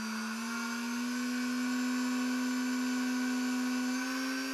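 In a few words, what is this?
brushless motor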